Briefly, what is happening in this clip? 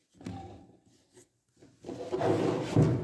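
Handling noise: a brief soft rub.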